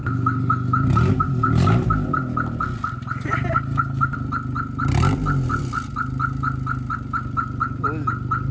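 Hyundai Eon's engine running with its silencer broken underneath, a loud exhaust rumble whose revs rise briefly about one and five seconds in. A quick, even beeping, about five beeps a second, runs over it.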